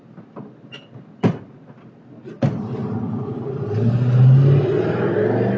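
A car engine revs and accelerates away, starting suddenly a little under halfway in and growing louder. Before it come a few faint clicks and one sharp knock.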